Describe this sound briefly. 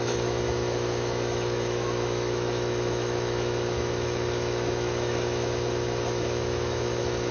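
Aquarium filter pump humming steadily, with a low wash of moving water.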